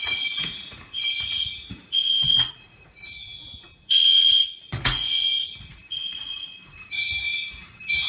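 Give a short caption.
Fire alarm system horns sounding the evacuation signal after a manual pull station is pulled. The beeps come in groups of three with a pause between groups.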